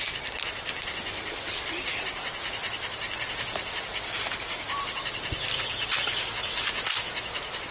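Border collie–kelpie cross panting fast and steadily, worked up from high-energy trick training. A few sharp clicks cut through it, the loudest near the end.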